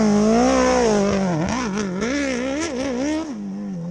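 A CBR600 inline-four engine in a DR-Z dirt bike frame revving hard for a launch start and pulling away. The revs rise and fall unevenly under full throttle, then settle to a lower, steadier note about three and a half seconds in as the bike moves off.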